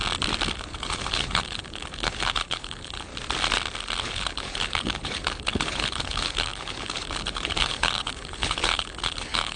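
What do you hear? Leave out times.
Wind on the microphone and road noise from a bicycle rolling over rough, cracked asphalt: a steady rushing hiss with a constant fine crackle.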